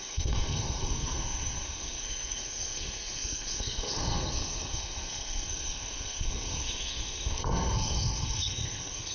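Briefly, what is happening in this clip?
Outdoor ambience: a steady high insect drone with birds chirping over it, broken by a few low thumps and rumbles.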